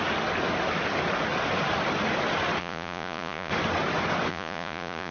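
Mountain stream rushing steadily over and between boulders in small cascades.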